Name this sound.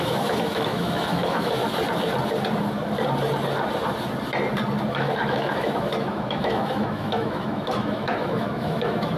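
frying pan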